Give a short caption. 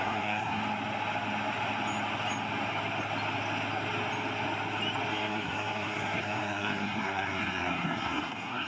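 Caterpillar D6R XL bulldozer's diesel engine running hard as the machine pushes soil with its blade.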